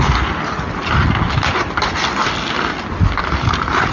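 Ice skates scraping and hockey sticks clacking against a puck on outdoor ice, in irregular strokes, with one sharp crack of a stick on the puck about one and a half seconds in.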